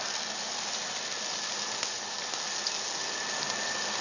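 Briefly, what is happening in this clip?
Slices of pork jowl sizzling steadily on a hot grill, with scattered small pops and crackles.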